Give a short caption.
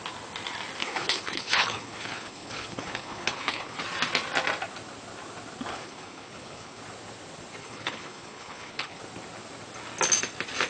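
Light scattered clicks and rustling as a white Persian chinchilla cat moves about and brushes against the camera, in two clusters with a quieter stretch between.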